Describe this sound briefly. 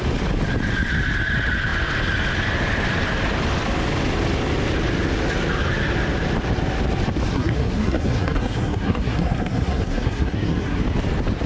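Racing kart's 390cc single-cylinder four-stroke engine (Sodi SR4 with Honda GX390) under race load, its note rising and falling over and over as it accelerates out of corners and eases off into them, over a constant rushing noise.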